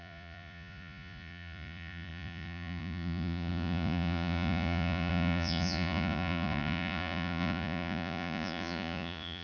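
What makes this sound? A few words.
train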